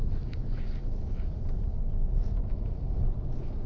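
Mercedes-Benz Actros truck heard from inside the cab while driving: steady engine and road noise, with a few light clicks from the cab.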